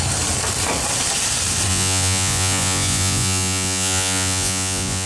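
Fish steaks sizzling on a wire grill grate over very hot charcoal: a steady hiss with a few faint crackles, over a low steady rumble.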